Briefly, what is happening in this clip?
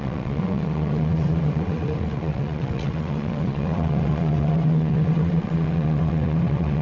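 Cummins ISL9 diesel engine of a 2011 NABI 40-SFW transit bus running as the bus drives, heard from inside the passenger cabin.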